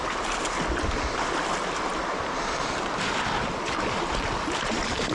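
Shallow stream water running, with splashing as a hooked brown trout is brought to the landing net; a louder splash comes about three seconds in.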